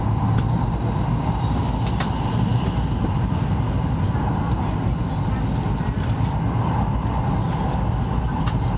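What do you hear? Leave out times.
Steady low rumble and rush of a Taiwan High Speed Rail 700T train running at speed, heard inside the passenger cabin.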